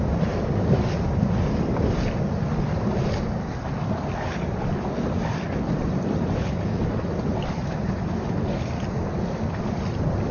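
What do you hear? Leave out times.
Wind buffeting the microphone over the steady wash of shallow surf, with faint irregular ticks.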